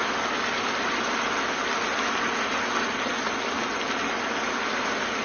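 Cubed pork simmering in a pan of oil and Sprite, a steady sizzling and bubbling hiss.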